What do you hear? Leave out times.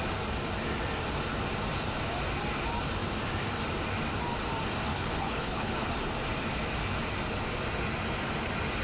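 Steady rush of air around the canopy of a Jantar Std. 2 fiberglass glider in flight. A faint variometer tone slides up and down in pitch now and then, tracking the glider's climb and sink.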